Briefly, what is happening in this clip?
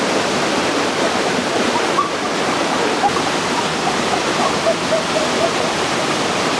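Steady rush of a rocky stream cascading over a small waterfall, with no break.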